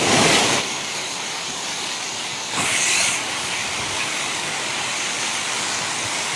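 Muddy monsoon floodwater rushing in a torrent, a steady hissing rush of water. Two brief louder hissing bursts come right at the start and about two and a half seconds in.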